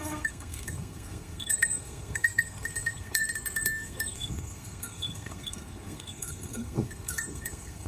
Unnamed Road, Les Monts d'Aunay, France - Goats and bell on the Montpinçon
Peaceful weather on the highest point of Calvados
ORTF
Tascam DR100MK3
Lom Usi Pro.